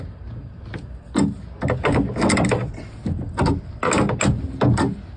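Steel wrench clinking and clanking against a square-headed bronze pipe plug on a bronze tee fitting as it is set on the plug to loosen it. A series of sharp metallic clicks, several in quick clusters.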